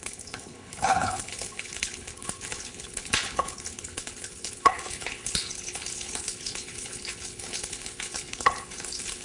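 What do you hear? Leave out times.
Linguiça sausage pieces sizzling and crackling in hot olive oil in a frying pan, with sharp spits throughout.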